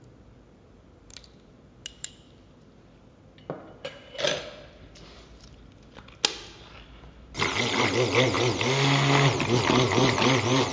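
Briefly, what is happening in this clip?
Electric stick blender whirring in short bursts in a jug of soap batter.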